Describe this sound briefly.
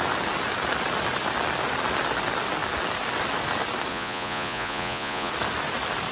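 Heavy rain falling steadily.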